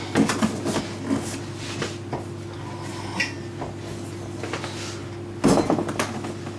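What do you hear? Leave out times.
Metallic clinks and knocks from a large ornate metal sword being handled and swung.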